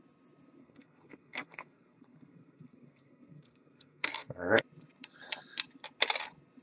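Light clicks and taps of thin wooden craft sticks being slotted together at their notches and set on a wooden tabletop, with a louder cluster of knocks about four to six seconds in.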